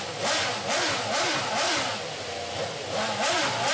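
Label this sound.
racing car engine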